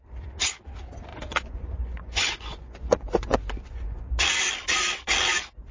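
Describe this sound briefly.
Angle grinder with a cutting disc grinding the steel of an old diamond saw blade in a series of short, harsh passes.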